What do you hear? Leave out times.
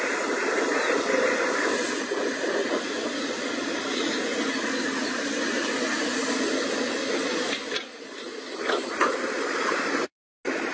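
Cat 320CL hydraulic excavator's diesel engine and hydraulics running under load as the machine tracks through deep mud, a steady noisy drone.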